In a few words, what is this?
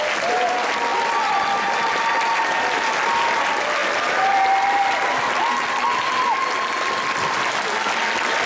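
audience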